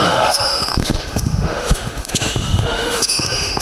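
A basketball being dribbled on a hardwood gym floor in repeated bounces, with brief high squeaks of sneakers on the court.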